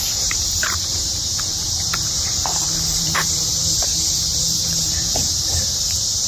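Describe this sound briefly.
A steady, high-pitched chorus of insects in summer grass.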